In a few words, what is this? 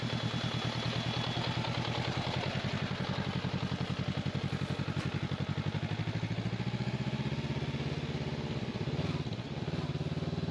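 motorcycle engine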